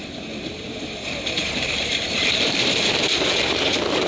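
Heavy truck driving past close by on a gravel road: its engine and its tyres rolling over the gravel grow louder and are loudest about three seconds in.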